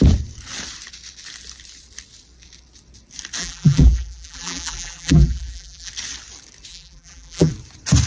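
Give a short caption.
Hands in nitrile gloves handling craft materials over a plastic drop cloth: crinkling and rustling of the plastic, broken by about ten sharp knocks as objects are set down or tapped on the table.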